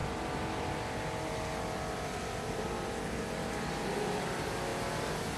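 Carpet washing machinery running steadily: a motor hum with several steady tones over a low rumble.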